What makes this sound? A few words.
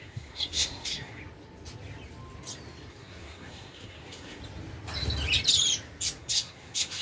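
budgie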